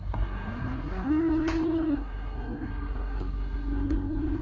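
Calves mooing: four long, steady calls in a row, the loudest about one and a half seconds in.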